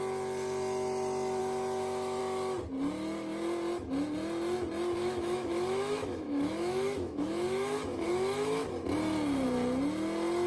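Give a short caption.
Car doing a burnout: the engine is held at steady high revs with the rear tires spinning.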